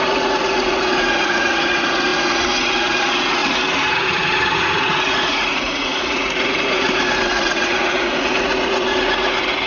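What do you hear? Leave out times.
Electric garden shredder running with a steady motor hum, grinding up thin dry branches fed into its hopper; the pitch sags slightly as it takes the load.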